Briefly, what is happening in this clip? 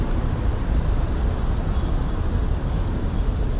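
Steady road traffic from cars passing on a multi-lane street, heard as a continuous low rumble with no single vehicle standing out.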